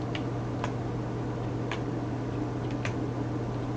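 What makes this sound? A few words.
clicks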